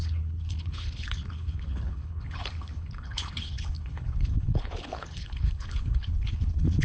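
Footsteps splashing and squelching through shallow water and soft mangrove mud as people wade along, over a steady low rumble. The splashes get louder about four and a half seconds in and again near the end.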